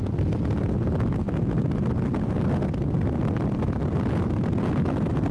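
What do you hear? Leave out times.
Wind buffeting the microphone of a camera filming from a car on the highway, a steady low rumble mixed with road noise from the car.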